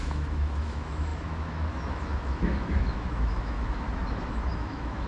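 Steady low outdoor rumble with an even background hiss, and a few faint high chirps about midway.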